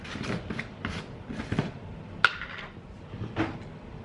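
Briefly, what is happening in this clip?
Plastic screw-top lid being twisted off a large plastic powder tub and handled, with scattered scrapes and clicks.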